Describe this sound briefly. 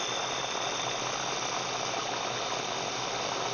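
Small Ninja chopper's motor blending blueberries, run by pressing down on its top.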